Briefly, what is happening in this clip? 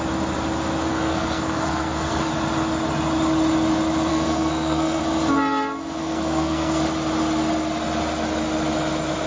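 Diesel engines of heavily loaded Mitsubishi Fuso Canter sand dump trucks labouring up a steep climb, a continuous heavy drone of engine and traffic.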